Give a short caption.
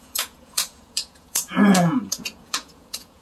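Spoons clicking and tapping against plates as people eat.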